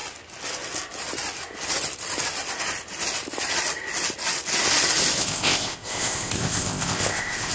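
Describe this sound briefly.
Paint roller rolling wet paint over a textured drywall wall.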